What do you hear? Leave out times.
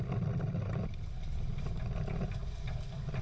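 Wind buffeting the camera microphone, with water rushing along the hulls of a Prindle 16 catamaran under sail.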